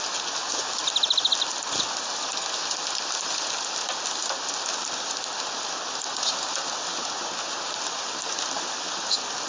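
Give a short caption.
Steady rain pattering and dripping, with many small sharp drop clicks.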